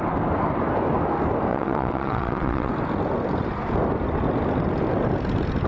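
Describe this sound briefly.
McDonnell Douglas MD-82's two rear-mounted Pratt & Whitney JT8D turbofans at takeoff power during liftoff and initial climb, a steady, loud, dense jet noise heavy in the low end.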